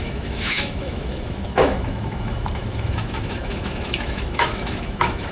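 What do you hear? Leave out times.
Seasoning shaken from a shaker into a stainless steel saucepan, a quick run of rattling shakes.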